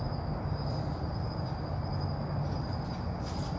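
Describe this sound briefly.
Crickets trilling steadily over a low steady hum, with a few faint clicks.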